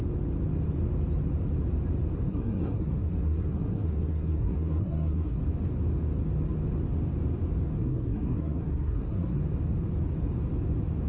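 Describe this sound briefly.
Steady cabin noise of an Airbus A319 airliner in flight: a constant low drone of the jet engines and rushing air, with a few steady low hums in it.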